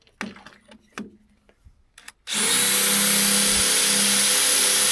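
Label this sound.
power drill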